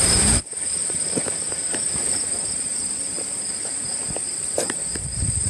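Steady high-pitched insect buzzing, with scattered faint clicks and steps. A loud rushing noise cuts off abruptly under half a second in.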